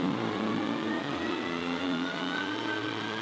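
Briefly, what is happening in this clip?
Supercharged V8 in a Nissan Patrol at full throttle on a chassis dyno, revving up in a long rising sweep.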